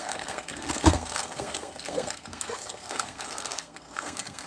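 Rolled diamond painting canvas crinkling and rustling as it is rolled backwards to loosen its tight roll. There is one sharp thump about a second in.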